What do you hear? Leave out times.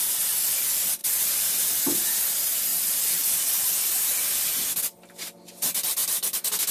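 Raptor bedliner spray gun running on compressed air, hissing as it sprays the textured coating in long bursts that break off and resume over a dozen times as the trigger is released and pulled again. A steady low hum runs underneath.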